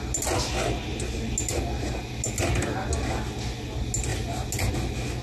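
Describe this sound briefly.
Scattered sharp clicks from a computer mouse being used to draw and undo in a paint program, about nine or ten at irregular intervals.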